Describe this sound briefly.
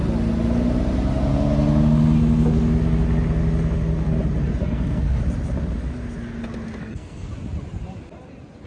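Low car and street rumble with scattered voices as a car pulls away at low speed.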